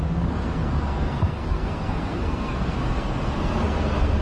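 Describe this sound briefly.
City street traffic: motor vehicle engines running and passing in a steady low rumble.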